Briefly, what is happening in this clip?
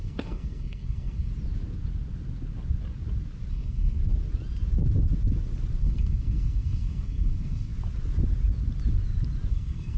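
Wind buffeting the microphone.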